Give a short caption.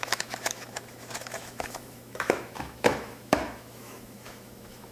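Off-camera handling of parts and packaging: scattered crinkling, crackling and sharp clicks, with a few dull knocks, over a steady low hum.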